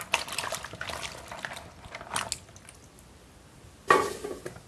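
Hands swishing and rubbing peeled matooke in a plastic basin of water: quick wet splashes and clicks of the bananas knocking together, easing off after about two and a half seconds, with one louder splash about four seconds in.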